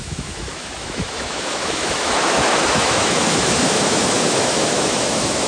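Pacific Ocean surf washing up a sandy beach. The hiss of the breaking wave and rushing foam swells about one and a half seconds in, then stays steady.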